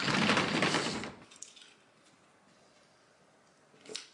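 Window roller shutter being opened, its slats rattling loudly for about a second and a half. A single short knock follows near the end.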